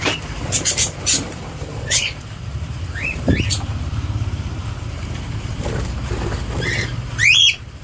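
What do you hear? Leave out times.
Budgerigars chirping in a breeding cage: short, scattered chirps.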